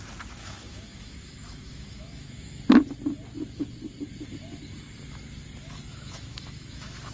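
A land snail's shell dropped into a plastic bucket: one sharp knock about halfway through, then a quick run of fainter knocks from the shell rattling against the bucket, dying away within a second. A steady low hum lies underneath.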